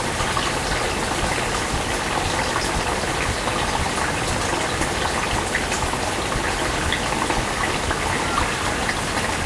forest birds
I took this recording at Peel Forest, New Zealand with birds singing in the background next to a 'babbling brook'.